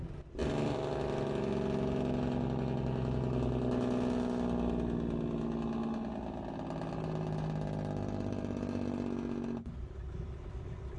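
A large engine running, heard from inside a semi-truck cab. It swells in about half a second in, its pitch shifts a little a few times, and it drops away abruptly near the end, leaving a lower rumble.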